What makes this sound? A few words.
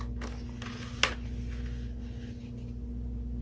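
room tone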